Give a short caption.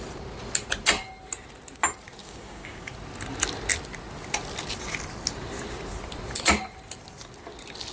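Small metal clicks and taps as a kickstart return spring is worked onto the kick-start shaft of a Kawasaki ZX130 engine case with a hand tool. The clicks come irregularly.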